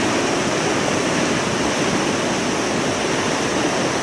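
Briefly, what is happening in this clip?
A river rushing steadily, growing slowly a little quieter over the stretch.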